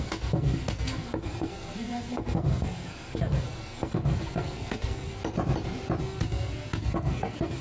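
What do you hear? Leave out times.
A butcher's large knife chopping goat meat on a round wooden chopping block.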